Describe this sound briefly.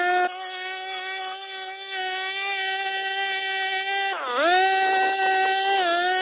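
Backpack brush cutter engine running at high speed. Its pitch dips and recovers several times as the cutter works through the weeds.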